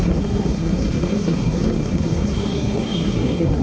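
Motorcycle engine running steadily at a constant cruise of about 40 km/h, a low even hum over road and wind noise.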